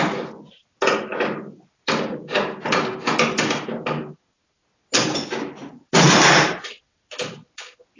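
Metal clanking and knocking as a copper work coil is taken off and fitted to an induction heater: a run of short knocks, with a louder, longer clatter about six seconds in.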